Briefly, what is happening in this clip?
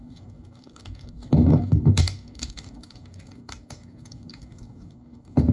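Hard plastic parts of a Transformers Legacy United Leader Class Sandstorm figure clicking and clacking as they are twisted and snapped into place by hand.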